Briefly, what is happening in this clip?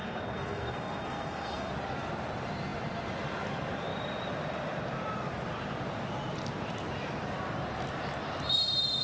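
Large stadium crowd noise.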